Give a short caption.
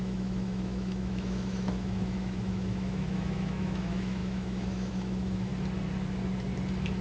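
A steady low hum with no change in level, and a few faint soft taps over it.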